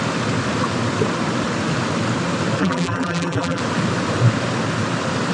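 Shallow mountain stream flowing steadily over rocks, with one brief soft bump about four seconds in.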